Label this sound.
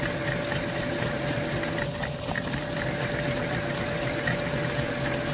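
milling machine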